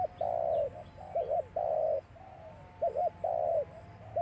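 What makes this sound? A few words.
dove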